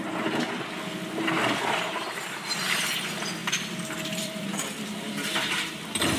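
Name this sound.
rock dumping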